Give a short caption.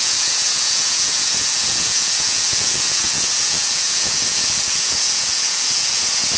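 CNC plasma cutting torch cutting sheet steel: a loud, steady high-pitched hiss of the plasma arc and air jet.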